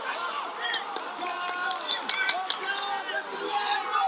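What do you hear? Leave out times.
Several voices shouting over one another, typical of coaches and teammates yelling instructions at a wrestling match.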